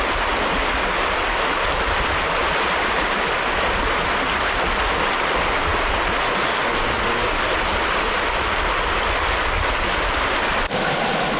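Creek water rushing steadily over a rocky bed.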